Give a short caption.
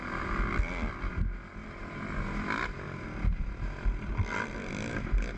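The rider's 450-class race quad's engine running hard, its pitch rising and falling over and over as it revs and shifts. Many sharp clicks and heavy low rumbles from wind buffeting the microphone run through it.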